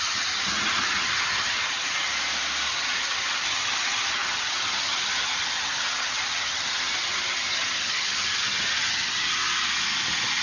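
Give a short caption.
Electric air pump running steadily, blowing air through a corrugated hose into a PVC inflatable boat's tube: a loud, even hiss that starts abruptly.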